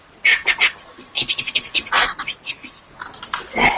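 Typing on a computer keyboard: a few sharp key clicks, then a quick irregular run of keystrokes, then a few more scattered taps.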